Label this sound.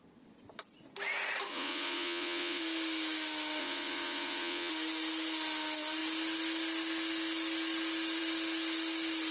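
table saw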